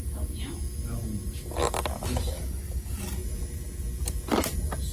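Hard plastic blister pack of an oil filter cap wrench being handled, giving a few short crinkles and clicks, about one and a half seconds in and twice near the end, over a low steady hum and faint background voices.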